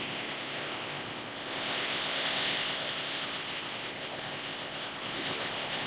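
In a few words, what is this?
rain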